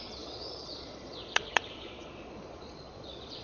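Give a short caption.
A knife blade scraping a stick into fine tinder dust and shavings, in quick runs of strokes.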